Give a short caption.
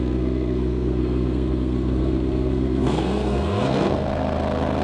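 Car engine idling with a steady, even note.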